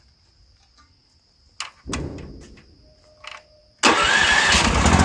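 A few clicks and a short rasp, then about four seconds in the log splitter's Raven 420cc single-cylinder gas engine starts abruptly and settles into steady running.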